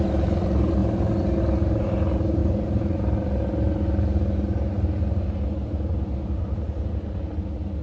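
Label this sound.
motorcycle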